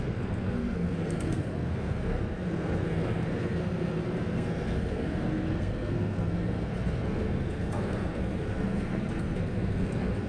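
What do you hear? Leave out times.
Scania DC9 9.3-litre five-cylinder diesel of a Scania K280UB bus running under way, its note rising and falling now and then as the six-speed ZF Ecomat automatic works through the gears.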